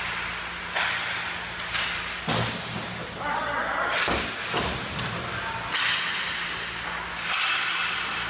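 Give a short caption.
Ice hockey play around the net.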